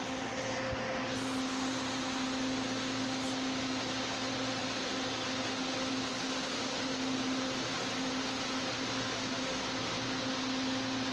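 Steady mechanical drone with a constant low hum from an LRT-2 light-rail train standing at the platform with its doors open.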